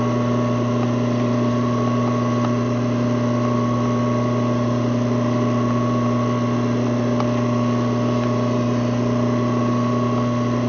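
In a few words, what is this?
electrical hum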